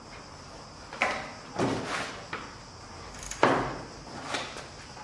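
Wooden shipping-crate pallet knocking and thudding under a scooter being lifted and rolled on it: about five dull knocks, the loudest about three seconds in.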